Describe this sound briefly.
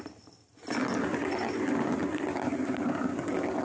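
A plastic ball rolling fast around the circular track of a cat's ball-track toy.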